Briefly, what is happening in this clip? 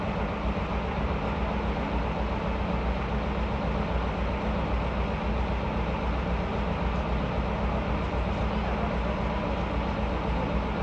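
Diesel engine of an orange KamAZ asphalt-patching truck idling steadily, a continuous low hum.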